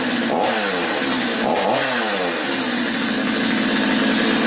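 Stihl two-stroke chainsaw running, its engine briefly blipped up and back down about three times in the first two seconds, then idling steadily.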